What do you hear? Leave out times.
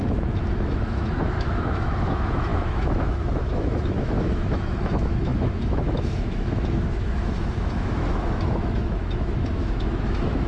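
Wind buffeting an action camera's microphone on a moving bicycle, a steady low rumble, with city traffic underneath and scattered small knocks and clicks.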